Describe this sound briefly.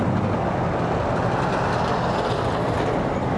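Motorcade vehicles driving past close by, a black van, an ambulance and police SUVs: a steady rush of engines and tyres on the road with a low engine hum.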